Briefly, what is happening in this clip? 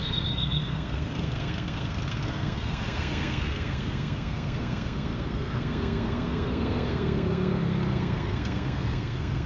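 Busy street traffic, mostly small motorcycles, with a steady engine rumble and several short horn toots.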